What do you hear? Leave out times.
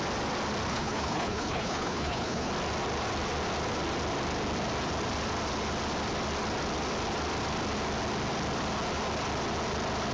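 Rescue helicopter hovering close by.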